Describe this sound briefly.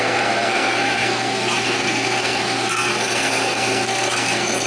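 Metal lathe running as a 3/8-inch twist drill cuts through the spinning workpiece: a steady motor hum with a hiss and scrape of cutting.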